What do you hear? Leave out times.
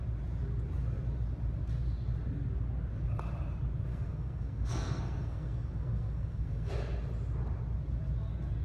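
Steady low rumble of a large indoor hall, with a few brief, indistinct noises and faint background voices.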